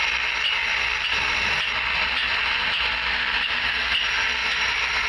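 Abrasive grinding wheel grinding a hand-held steel ring: a steady, high, hissing grind that keeps on without a break.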